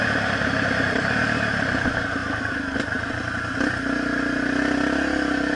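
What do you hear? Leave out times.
Honda XR250 Tornado's single-cylinder four-stroke engine running hard as the bike is ridden around a dirt motocross track, its pitch rising and falling over and over as the rider opens and closes the throttle.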